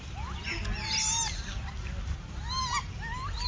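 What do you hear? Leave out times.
Macaque monkeys calling: a string of short calls that rise and fall, several in turn.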